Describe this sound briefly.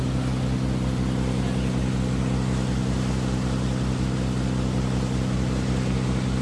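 Ferry's engine running steadily underway, a constant low drone with several even tones, over the rushing of its churning wake.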